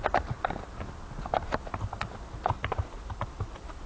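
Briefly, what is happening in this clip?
Hooves of two horses clopping at a walk on a dirt forest trail: an uneven run of soft knocks.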